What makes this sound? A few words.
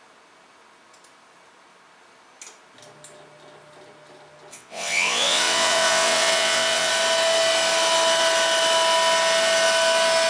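CNC router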